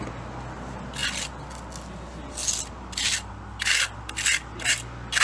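Steel hand trowel scraping across a wet cement patch on a concrete sidewalk: about a dozen short rasping strokes that begin about half a second in and come quicker toward the end.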